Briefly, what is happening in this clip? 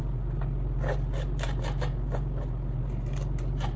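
Steady low background hum.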